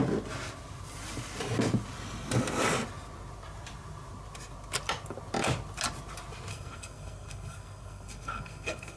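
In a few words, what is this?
radio cassette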